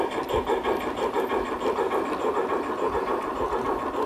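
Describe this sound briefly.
LGB garden-railway model steam train and its freight wagons rolling past on the track: a steady, rapid rhythmic running sound that slowly fades as the train moves away.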